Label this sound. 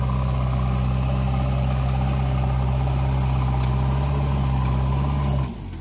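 backhoe engine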